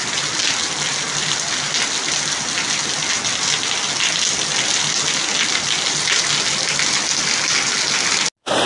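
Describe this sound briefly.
Rain falling steadily: an even hiss scattered with many small drop hits.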